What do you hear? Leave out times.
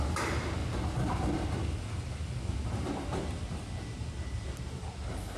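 Nose Electric Railway 5100-series electric train pulling away from the station. It makes a low rumble and a few wheel clacks over the rail joints.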